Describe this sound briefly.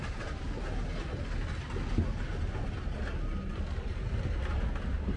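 A horse-drawn stagecoach rolling past on a dirt street, its wheels and the horses' hooves fading as it moves away, over a steady low rumble.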